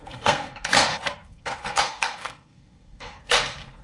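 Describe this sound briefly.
Plastic toy AK-47 blaster being handled: a string of sharp plastic clicks and knocks.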